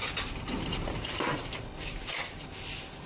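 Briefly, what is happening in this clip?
Scattered clinks, knocks and rustles from handling a coil of foam-insulated copper refrigerant pipe and metal tools.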